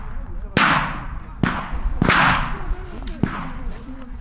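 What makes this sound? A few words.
gunshot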